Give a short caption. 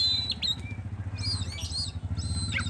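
Oriental magpie-robin (kacer poci) singing loudly and continuously.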